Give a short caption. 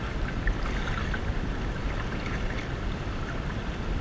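Fast creek water running and lapping against a plastic kayak's hull, with the soft dips and splashes of a double-bladed paddle.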